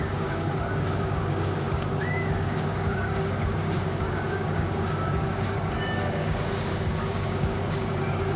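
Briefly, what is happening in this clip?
Farm tractor engine running steadily under load while mowing tall grass, with a constant low hum.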